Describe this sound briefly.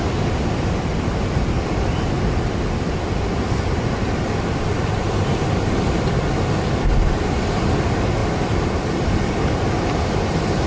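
Steady roar of ocean surf breaking on a rocky shore.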